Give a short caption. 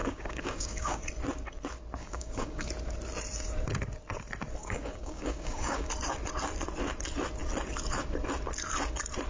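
Frozen matcha ice being bitten and chewed close to the microphone: a dense, irregular crunching and crackling of ice that goes on without a break.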